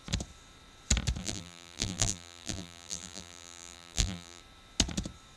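Typing on a computer keyboard: irregular runs of keystrokes with short pauses between them, the sharpest keystroke near the end.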